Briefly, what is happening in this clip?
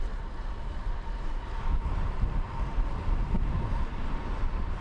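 City street traffic going by.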